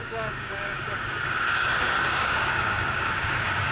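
Dirt bike engine idling close by while a second dirt bike rides up, its engine growing louder from about one and a half seconds in.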